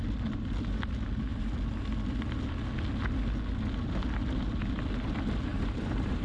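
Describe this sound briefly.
Steady wind rumble on the microphone over the crunch of tyres rolling along a gravel road.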